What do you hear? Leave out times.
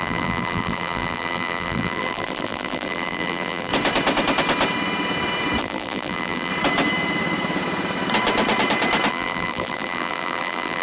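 A GAU-18 .50-calibre machine gun, door-mounted on an HH-60 Pave Hawk helicopter, firing a series of short bursts, roughly a dozen, over the helicopter's steady cabin noise.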